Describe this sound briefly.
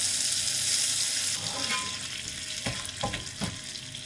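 Butter sizzling as it melts into hot caramelized sugar in a non-stick frying pan. It is stirred with a slotted plastic spatula.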